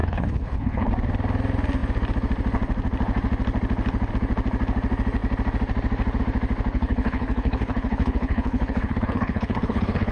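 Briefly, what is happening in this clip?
BMW 650 GS single-cylinder engine running while the motorcycle is ridden along a gravel road.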